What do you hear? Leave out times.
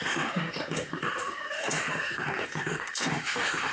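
Heavy rain: a steady hiss of falling rain with dense, irregular drips and drops spattering close by on wet surfaces.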